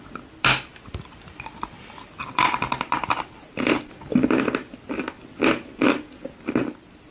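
Biting and chewing a piece of white chalk: a sharp snap about half a second in, a dense run of dry crunches around two and a half seconds in, then a series of separate crunches as it is chewed.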